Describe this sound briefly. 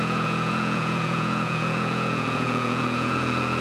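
A few clicks.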